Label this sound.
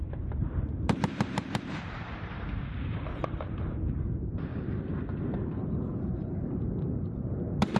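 helicopter cannon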